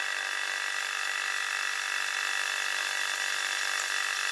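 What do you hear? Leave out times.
Milling machine running during thread milling, its spindle spinning a small single-point thread-milling cutter while a three-jaw chuck slowly turns the threaded work. It makes a steady high whine that holds unchanged throughout.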